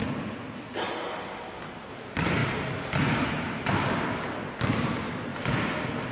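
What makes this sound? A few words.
basketball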